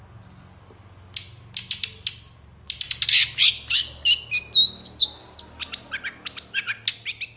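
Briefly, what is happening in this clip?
A moulting long-tailed shrike singing loudly.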